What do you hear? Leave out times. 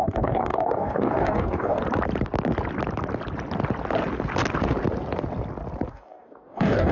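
Surf washing over a phone at the waterline: muffled sloshing and gurgling of water over the microphone, in irregular surges with short lulls between them.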